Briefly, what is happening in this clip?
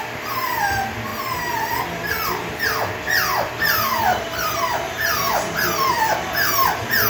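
Eight-week-old puppy whining and crying, left alone in its pen.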